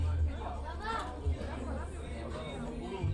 Istanbul, Istiklal - Walk on Istiklal Caddesi with a shoppin mall visit
22 August